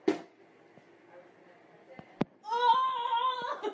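A tossed plastic bottle lands with a thud just after the start, and a sharp knock follows about halfway through. Then a person gives one long shout lasting about a second, the loudest sound.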